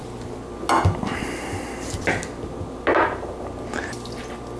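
A fresh lime being handled and squeezed by hand over a glass bowl, its juice dripping in, with three short sharp sounds about one, two and three seconds in.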